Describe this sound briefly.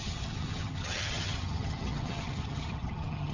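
Steady low rumble in a parked car's cabin.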